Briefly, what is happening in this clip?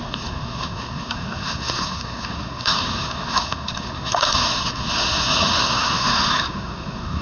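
Yarn rubbing and swishing as it is drawn over and under the yarn warp strands of a CD weaving loom, in several short strokes, with small handling ticks.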